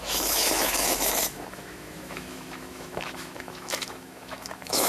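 Slurping a big mouthful of spicy sauced noodles, with chewing and small mouth clicks between; a first long slurp about a second in and a second, louder one near the end.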